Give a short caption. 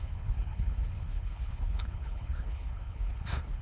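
Tissue paper rubbed back and forth over charcoal on drawing paper, blending the shading: a soft rustling over a steady low rumble, with a few sharp ticks spread through.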